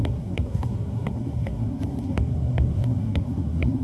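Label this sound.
stylus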